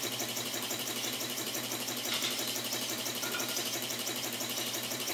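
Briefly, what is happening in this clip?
Old Singer sewing machine driven by belt from a 775 12 V DC motor, running steadily: the motor's steady hum with the machine's fast, even mechanical clatter.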